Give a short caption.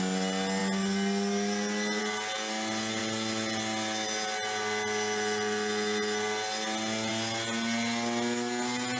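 Hercules motorcycle's tuned 94 cc single-cylinder two-stroke reed-valve engine, fitted with a test expansion exhaust, run at full throttle in sixth gear on a dynamometer, its revs and pitch climbing steadily.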